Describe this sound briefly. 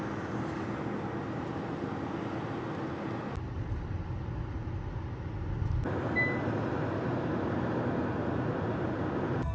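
Engine and road noise inside a moving Kia car's cabin, in slow traffic, the rumble changing abruptly several times.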